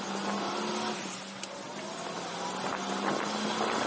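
Go-kart engine running at a steady pitch, heard from on board the moving kart, with a few sharp clicks about three seconds in.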